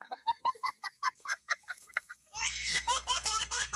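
A person laughing: a run of quick, high-pitched 'ha-ha' pulses, about five a second. About two and a half seconds in, a louder, denser stretch of laughing takes over.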